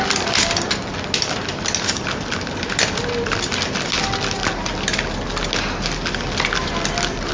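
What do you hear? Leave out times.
A block of cheese rubbed on a flat handheld metal grater: a fast, irregular run of short, faint rasping scrapes.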